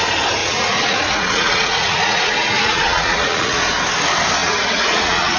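PKP Intercity SU42 diesel locomotive running as it rolls slowly past at close range: a steady, loud engine sound.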